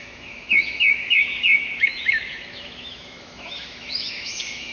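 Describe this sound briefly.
Birds chirping.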